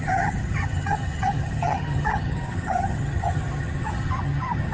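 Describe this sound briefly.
Young puppy whimpering.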